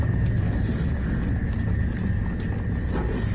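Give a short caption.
People eating by hand.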